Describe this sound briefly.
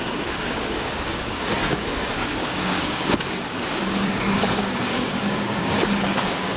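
Outboard-powered boats running hard through rough inlet chop: a steady rush of surf, spray and wind.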